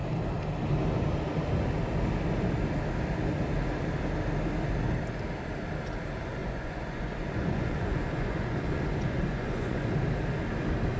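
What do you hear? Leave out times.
Car driving at highway speed, heard from inside the cabin: a steady low road rumble with no breaks.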